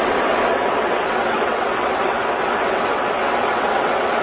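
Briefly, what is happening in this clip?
Steady rushing cockpit noise of an Airbus A300-600R in flight, the hiss of airflow and air conditioning on the flight deck.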